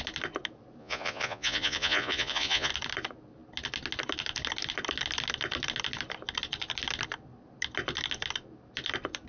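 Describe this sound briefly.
Fast, continuous typing on a TX EO87 mechanical keyboard with lubed KTT Red Wine switches, 70 g springs, an aluminium plate, foam dampening and pudding keycaps: a rapid stream of key clacks, broken by about a dozen brief pauses.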